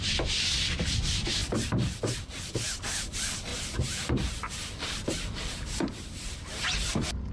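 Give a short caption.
Long-handled scrub brush scrubbing a fibreglass boat deck in quick back-and-forth strokes, with a few sharper knocks in between, as the boat is washed down after a trip.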